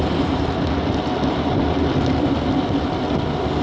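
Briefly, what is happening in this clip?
Wind rushing over an action camera's microphone on a road bike moving at about 40 km/h, with road and tyre noise beneath; a few brief clicks.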